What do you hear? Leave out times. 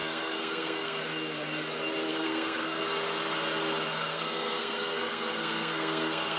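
Hoover Tempo Widepath upright vacuum cleaner switched on.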